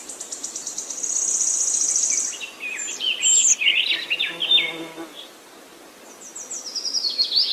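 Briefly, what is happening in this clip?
Birds chirping and singing in repeated bouts of quick calls, with a high steady insect buzz coming and going between them: a nature-ambience soundtrack.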